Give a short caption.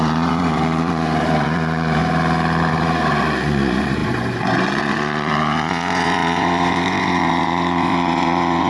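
Modified GAZ-63 truck's engine running hard as the truck pushes through deep bog mud.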